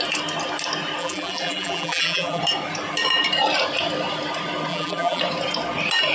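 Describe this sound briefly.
Metal spoon clinking and scraping against a kadai and plate as fried mushroom pakoras are lifted out of the oil, in scattered sharp clinks.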